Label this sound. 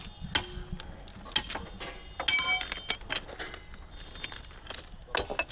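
metal tools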